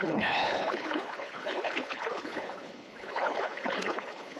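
Shallow rocky creek water splashing and sloshing in irregular bursts, the loudest about half a second in.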